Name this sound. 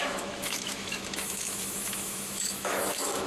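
spray can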